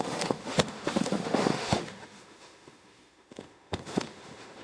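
Microphone handling noise: about two seconds of rustling and knocks, then a few scattered knocks.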